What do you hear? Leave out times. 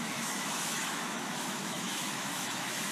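F-35B fighter jet hovering and descending for a vertical landing, its jet engine and lift fan running with a steady, unbroken jet noise.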